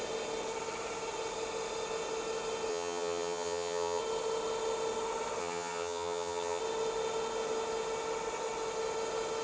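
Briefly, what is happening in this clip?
Bridgeport milling machine running a 3-flute end mill at 325 RPM, plunging into a 1045 steel shaft to cut a keyway.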